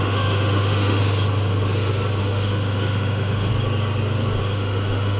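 Homemade Soviet table saw's electric motor running steadily with a low, even hum, turning the belt-driven blade without cutting.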